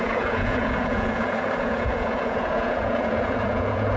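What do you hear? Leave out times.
Pressure washer motor running steadily with water spraying.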